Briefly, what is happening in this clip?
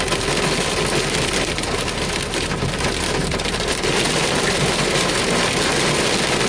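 Heavy rain pelting the car's roof and windshield, heard from inside the cabin as a steady dense patter.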